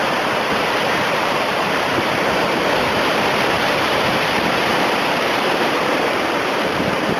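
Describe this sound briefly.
Hurricane-driven surf breaking on a rocky shore: a loud, steady rush of waves and foaming wash, with wind buffeting the microphone.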